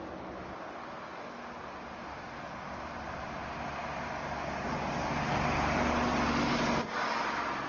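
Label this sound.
bus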